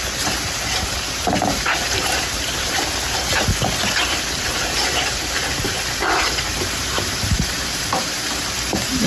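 Wooden spoon stirring bell peppers, garlic and scallions sautéing in a sizzling pan: a steady sizzle with irregular scraping strokes of the spoon against the pan.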